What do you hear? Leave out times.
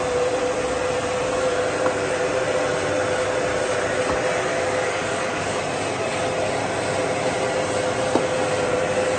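Vacuum cleaner running steadily: a constant whine over rushing air.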